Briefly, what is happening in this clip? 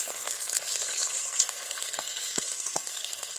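Chicken pieces frying in hot ghee in a clay karahi.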